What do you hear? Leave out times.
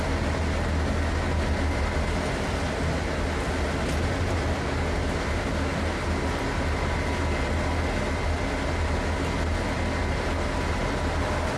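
Scania N230UD double-decker bus heard from inside the passenger saloon: the steady low drone of its five-cylinder diesel engine with running noise and a few light rattles.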